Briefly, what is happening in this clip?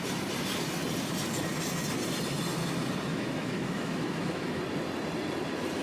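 Freight train cars rolling past at speed.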